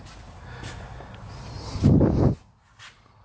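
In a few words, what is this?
breath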